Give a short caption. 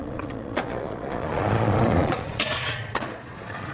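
Skateboard wheels rolling on concrete and asphalt, broken by about five sharp wooden clacks of the board popping and landing.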